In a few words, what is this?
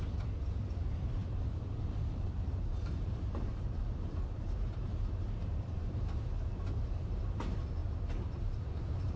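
locomotive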